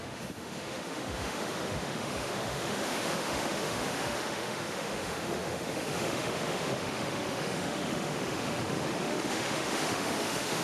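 Sea surf breaking and washing up a sandy beach in a steady rush, with some wind on the microphone.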